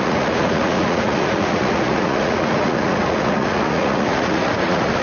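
Steady, even rushing noise with no distinct sounds standing out.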